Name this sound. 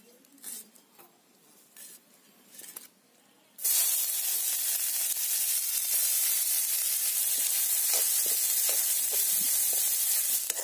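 frying food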